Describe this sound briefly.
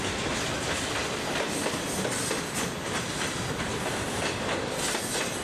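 Double-stack intermodal freight train rolling past: the steel wheels of the loaded container well cars clack over rail joints in a steady rumble.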